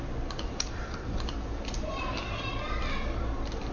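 A few sharp computer keyboard and mouse clicks in the first second and a half, over a steady low electrical hum.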